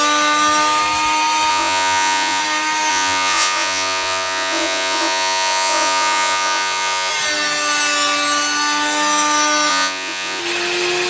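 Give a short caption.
Electric router mounted under a table running with a steady whine, its pitch dropping each time a wooden piece is fed into the bit and recovering between cuts, with the rasp of the bit cutting wood during the passes.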